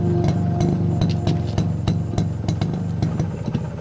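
Motorcycle engine idling steadily, with a run of sharp clicks about three to four a second over it.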